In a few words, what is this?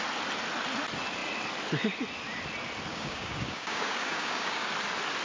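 stream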